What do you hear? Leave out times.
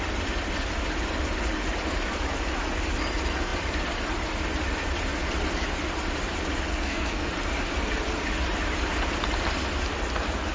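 Crickets chirping in a continuous high-pitched chorus, with a low steady hum underneath from a Sulzer-engined Electroputere LDE diesel locomotive standing with its engine running.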